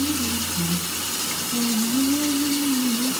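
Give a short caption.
A woman hums a tune in three short phrases while brushing her teeth, over a steady hiss of running tap water.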